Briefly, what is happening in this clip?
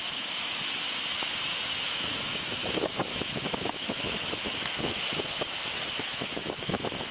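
Heavy typhoon surf breaking steadily along the shore under strong wind.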